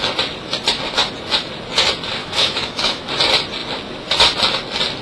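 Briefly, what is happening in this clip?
YJ 3x3 speed cube being turned fast by hand.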